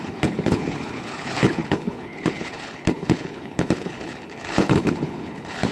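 Aerial fireworks bursting overhead in quick succession: a loud, irregular run of bangs and crackles, thickest about five seconds in.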